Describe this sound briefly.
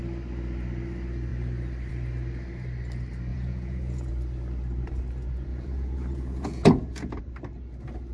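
Scania P230 truck's diesel engine idling steadily.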